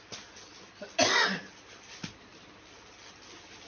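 A person coughs, sharply at the start and again about a second in, over soft crinkles of the clear plastic packet wrapping a new T-shirt.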